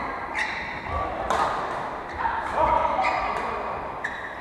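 Badminton play in a large sports hall: sharp racket strikes on the shuttlecock, the loudest about one and a half seconds in, with shoes squeaking briefly on the wooden court floor several times, and faint voices.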